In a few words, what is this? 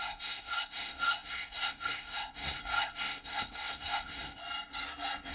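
hacksaw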